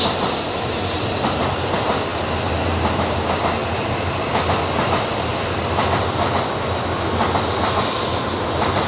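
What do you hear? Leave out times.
N700-series Shinkansen train pulling out of the station and running past, a steady rumble with clickety-clack from the wheels.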